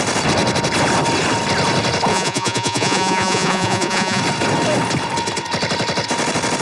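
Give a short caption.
Dense automatic gunfire from a TV-drama firefight.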